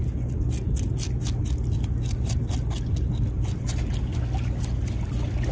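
Water splashing and trickling in many small, quick splashes.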